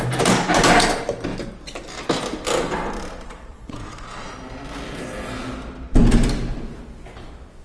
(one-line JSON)
{"title": "bul. Stefan Stambolov, Sofia Center, Sofia, Bulgarien - Elevator Sound", "date": "2018-04-26 10:05:00", "description": "From the 6th floor to the ground with Tascam DR-44WL", "latitude": "42.70", "longitude": "23.32", "altitude": "544", "timezone": "Europe/Sofia"}